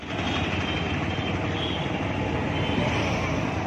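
Steady vehicle and road noise from riding along a road, with wind rushing over the microphone.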